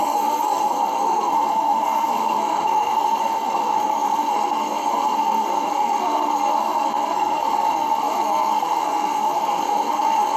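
Steady, even hiss-like noise with a stronger band in the middle of the range and no distinct events.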